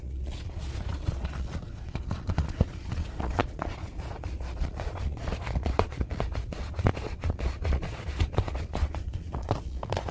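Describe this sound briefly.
Shiny vinyl of a small inflatable elephant being squeezed and rubbed by hand: irregular rubbing, scraping and crinkling with many short clicks.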